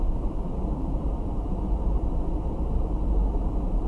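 Steady low rumbling background noise with a deep hum at the bottom and a faint high whine above it, with no distinct events.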